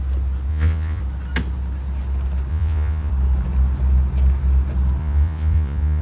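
Low rumble of wind on the microphone, with a few light clicks and ticks from the horse's halter as a young mustang is handled at the head.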